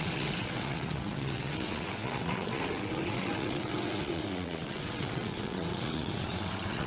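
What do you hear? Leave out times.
Engines of several compact demolition derby cars revving hard at once, their pitch repeatedly rising and falling, with knocks of metal on metal as the cars collide.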